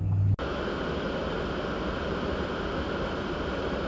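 Steady, even rumbling noise from inside a vehicle's cabin, picked up by its dashcam microphone, typical of the vehicle sitting with its engine running. It starts abruptly about half a second in, replacing a low steady hum.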